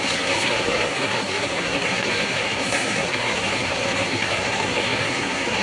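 A vehicle engine idling steadily under a constant rushing noise.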